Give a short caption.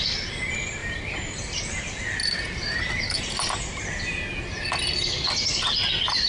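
Songbirds chirping and singing in woodland, with a quick trill of repeated notes late on, over a steady outdoor background and scattered sharp clicks.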